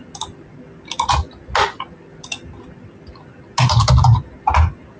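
Computer keyboard typing and mouse clicks: scattered sharp taps, in short groups about a second in and again near the end.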